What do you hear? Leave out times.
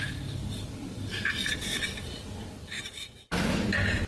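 Hand file rasping on a small metal part clamped in a bench vise. First come a few separate strokes.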